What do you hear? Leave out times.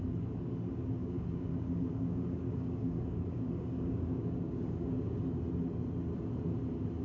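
ATR twin-turboprop airliner's engines and propellers, heard from inside the cabin as a loud, steady drone with several low steady tones while the aircraft taxis.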